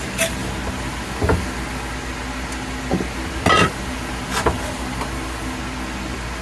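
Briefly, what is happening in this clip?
Light knocks and taps as a braced cedar guitar top and small items are handled on a plywood workbench, about half a dozen in all.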